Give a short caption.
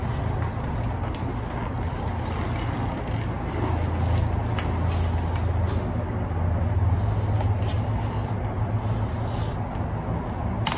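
A vehicle engine running steadily with a low, even rumble. Over it come small clicks and rustles as a full-face motorcycle helmet is pulled on and adjusted.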